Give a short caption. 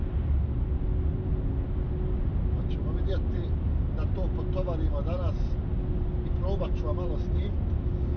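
Heavy truck driving at steady cruising speed, heard inside the cab.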